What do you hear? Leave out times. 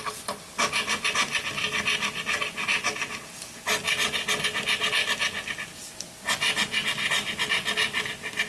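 Coin scraping the coating off a paper scratch-off lottery ticket in quick, rapid strokes, in several spells with short pauses between them.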